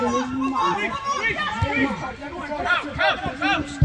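Several voices chattering over one another, with no clear words.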